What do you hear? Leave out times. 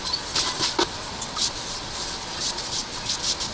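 Scattered light clicks, taps and small squeaks of gloved hands and tools working on a ceramic toilet and tiled floor, over a steady hiss.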